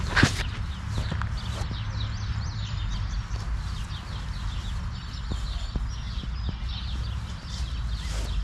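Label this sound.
wind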